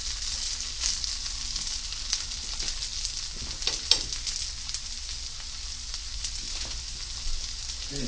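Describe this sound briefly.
Food frying in butter in a skillet: a steady sizzle peppered with small pops and crackles.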